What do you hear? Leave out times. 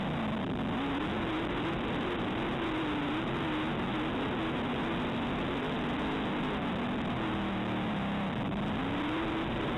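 Dirt-track modified race car's V8 engine at racing speed, heard loud from on board the car.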